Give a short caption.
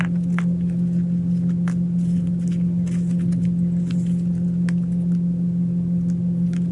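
Paper stickers being shuffled through by hand: faint scattered rustles and small taps over a steady low hum.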